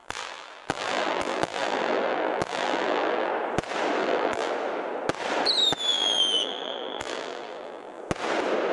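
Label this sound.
fireworks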